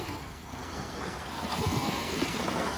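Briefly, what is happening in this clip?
Small waves lapping onto a sandy shore in calm, shallow sea water.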